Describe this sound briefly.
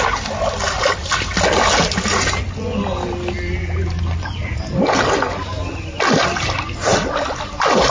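Water sloshing and trickling around a swimmer moving and ducking under the surface, with a few short louder splashes.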